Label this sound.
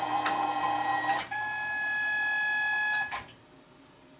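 CNC lathe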